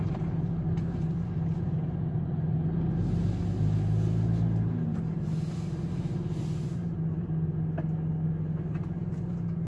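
Lorry engine running with a steady low drone, heard inside the cab while driving, with a brief hiss of air about five seconds in.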